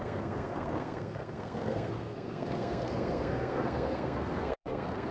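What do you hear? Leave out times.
Motorcycle engine running steadily while riding, with wind buffeting the microphone.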